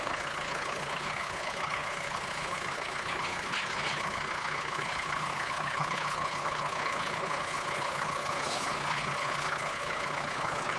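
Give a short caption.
Ford farm tractor's diesel engine running steadily at low revs while its front loader works.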